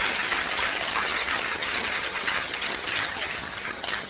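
Audience applauding, the clapping easing off near the end.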